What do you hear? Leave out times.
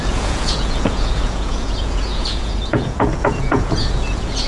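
Knocking on a door.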